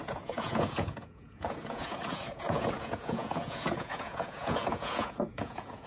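Hands handling a cardboard headphone box and its card inner tray: irregular taps, knocks and rubbing of stiff card, with a short pause about a second in.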